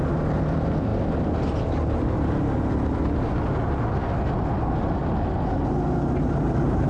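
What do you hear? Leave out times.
Go-kart engine running loud and steady from the driver's seat, its pitch rising and falling as the kart accelerates and eases through the corners.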